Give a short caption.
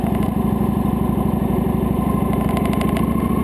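Victory High-Ball's V-twin engine running at low speed.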